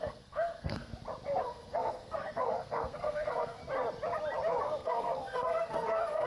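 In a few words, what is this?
beagle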